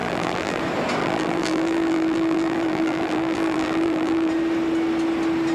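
Airbus A330-200 jet engines running at taxi idle: a loud, steady rush of noise with a steady droning tone through it. The tone weakens briefly and returns stronger about a second in.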